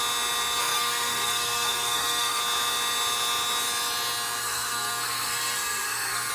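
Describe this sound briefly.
Handheld heat gun running: the steady rush of hot air from its fan with a fixed motor whine. It is preheating a circuit board until the airstream can melt solder for desoldering a chip.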